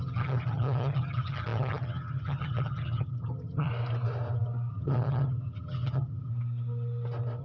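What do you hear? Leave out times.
Whole pig roasting on a spit over freshly stoked charcoal: a dense, steady crackle and hiss of fat sizzling on the coals, over a constant low hum.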